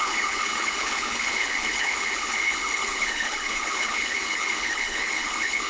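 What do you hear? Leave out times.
Turin SD40 gear-driven conical burr coffee grinder starting abruptly and running steadily, a whining gearbox sound over the grind at about 82 decibels at 18 inches.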